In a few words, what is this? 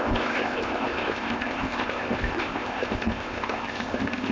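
boat on water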